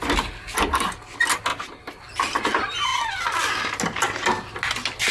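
Irregular knocks and clatter of a weathered wooden plank door being handled, with footsteps as people move through it.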